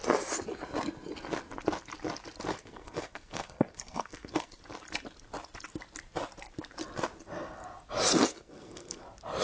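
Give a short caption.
Close-miked eating of wide, sauce-coated noodles.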